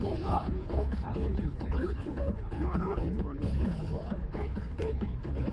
Hoesch Park, Kirchderner Str., Dortmund, Germany - Sports at Hoesch Park
During afternoons in September, I found Hoesch Park in Dortmund peopled with community groups, young and old, doing their various exercises in the sports ground. This group caught my attention with an unfamiliar exercise of jumping on steps. A young sports man from Ghana called Thomas K Harry decided to dedicate his skills and experience to the well-being of the community free of charge.